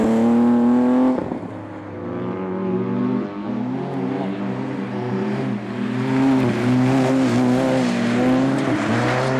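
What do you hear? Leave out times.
Rally car engines being driven hard on a loose dirt track.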